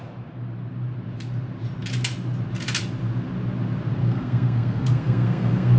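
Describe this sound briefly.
Three gunshots echo in an indoor shooting range, each a sharp loud report with a long reverberant tail.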